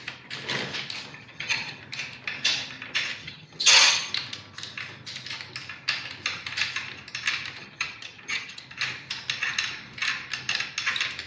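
Ratchet wrench clicking in short irregular runs as a dirt bike's oil drain bolt is unscrewed, with one louder knock about three and a half seconds in.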